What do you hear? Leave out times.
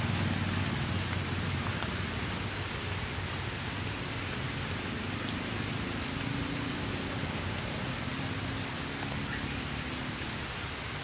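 Steady rain falling, with scattered close drop ticks.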